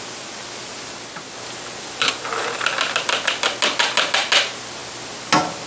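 A metal hand strainer tapping against a plastic canning funnel on a glass jar, shaking cooked navy beans through into the jar. There is one clink about two seconds in, then a quick run of about a dozen sharp taps, several a second, over a second and a half, and one more clack near the end.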